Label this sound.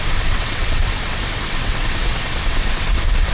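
room tone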